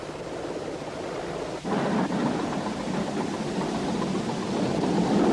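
Heavy construction machinery running as a steady rushing noise with no clear tone. It jumps louder about one and a half seconds in and keeps slowly building.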